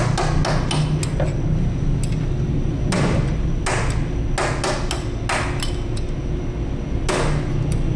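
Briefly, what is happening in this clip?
Hammer striking a metal punch held against a forklift's wheel hub, most likely driving the hub lock nut.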